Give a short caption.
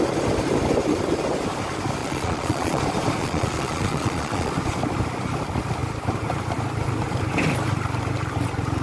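Engine of the vehicle carrying the camera running steadily while under way, with wind and road noise over it.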